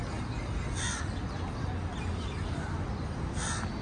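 Two short, harsh bird calls, one about a second in and one near the end, over a steady low rumble.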